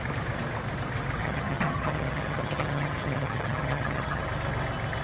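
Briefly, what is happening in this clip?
Kubota 38 hp compact diesel tractor engine running steadily.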